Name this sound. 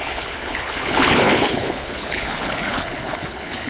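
waves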